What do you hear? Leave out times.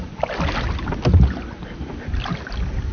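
Canoe paddle strokes in river water.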